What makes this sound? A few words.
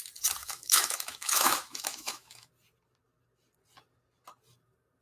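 card pack wrapper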